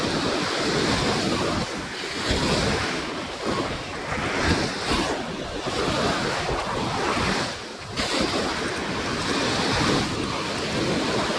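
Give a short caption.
Ocean surf breaking and washing up a sandy beach, a steady rush that swells and ebbs, with wind buffeting the microphone.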